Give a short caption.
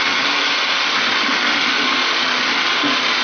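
Electric drill with a paddle mixer running steadily in a bucket, stirring gelatin powder into water, with a low motor hum and a few brief knocks along the way.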